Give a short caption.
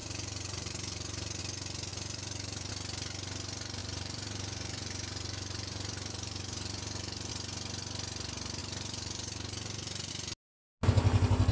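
Outrigger fishing boat's engine running steadily under way.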